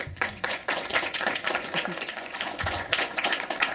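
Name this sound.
applause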